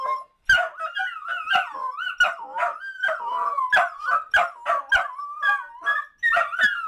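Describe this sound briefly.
Dachshunds howling.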